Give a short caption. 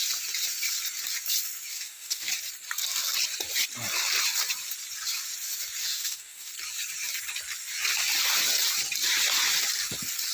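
Dry corn leaves rustling and brushing against the phone as someone pushes through rows of maize on foot, swelling and fading in irregular waves with a few soft knocks.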